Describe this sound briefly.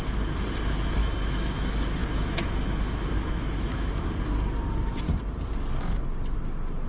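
Car driving slowly, a steady low rumble of engine and tyres heard from inside the cabin.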